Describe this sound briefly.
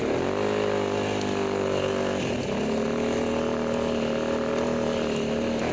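ATV engine revving up and down again and again while riding through deep snow.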